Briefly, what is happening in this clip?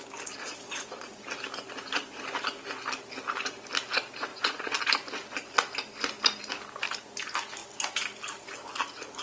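Close-miked mukbang eating: biting and chewing sausage, meatballs and fettuccine in rosé sauce, with many small wet mouth clicks all the way through.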